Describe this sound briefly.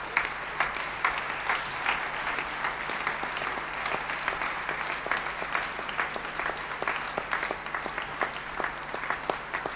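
Audience applauding.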